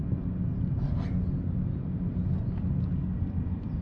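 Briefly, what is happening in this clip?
Outdoor air-conditioner condensing units running: a steady low mechanical hum.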